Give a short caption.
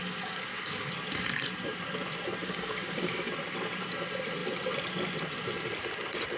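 Bathroom sink tap running steadily while a toothbrush is rinsed under it.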